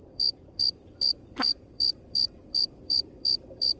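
Field cricket chirping in a steady, even rhythm of short high chirps, close to three a second. It is the comedy cue for dead silence after a joke falls flat.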